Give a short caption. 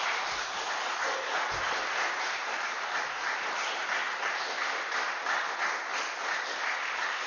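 Audience applauding.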